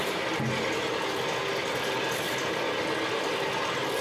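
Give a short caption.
Batch mixer running steadily, its chain-driven paddle shaft churning maize grits in the trough, with a steady hum.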